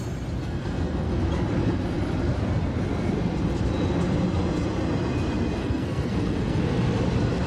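Double-stack intermodal container train rolling past close by, its wheels and cars making a steady loud running noise on the rails. A brief high-pitched squeal comes just after the start.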